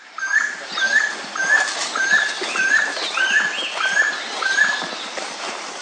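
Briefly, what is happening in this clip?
Forest birds calling.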